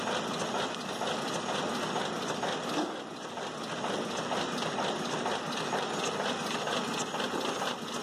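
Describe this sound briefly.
W+D 134 envelope window patching machine running: a steady, rapid mechanical clatter of many close-spaced clicks.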